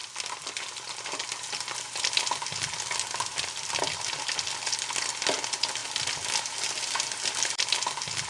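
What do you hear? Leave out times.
Food frying in hot oil.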